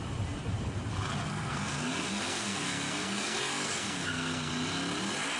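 Modified Chevy pickup truck engines revving, the pitch climbing and falling several times over a steady low rumble. A loud rushing hiss joins about one and a half seconds in and cuts off near the end.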